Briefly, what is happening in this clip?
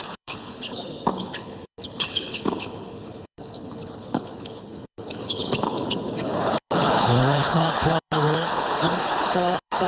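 Tennis rally.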